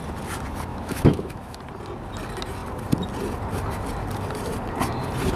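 Gloved hands pulling a rubber inner tube out of a small 9x3.5-4 tire, with rubber rubbing and scraping and a couple of sharp knocks, the loudest about a second in.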